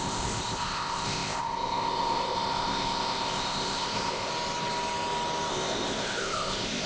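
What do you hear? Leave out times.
Compressed air and mist coolant hissing steadily at a CNC Bridgeport mill cutting aluminum, over the spindle's steady whine.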